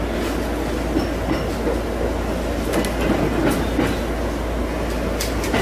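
JR East E231-series electric train running over points and rail joints, heard from inside the leading car: a steady running rumble with irregular wheel clicks and knocks, more frequent in the second half.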